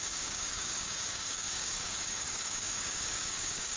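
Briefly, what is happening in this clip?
Sawmill band saw running and ripping a white teak board lengthwise: a loud, steady machine noise with a strong high hiss from the blade in the wood.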